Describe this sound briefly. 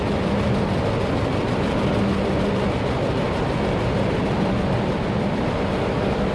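Container ship's engine room machinery running at sea: a loud, steady drone with a low hum that fades in and out, the normal running sound of the engine room.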